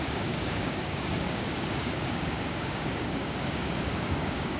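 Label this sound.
rushing water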